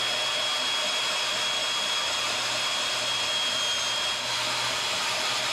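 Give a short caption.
Portable band saw running steadily as its blade cuts through square steel tubing: an even hiss with a steady high whine.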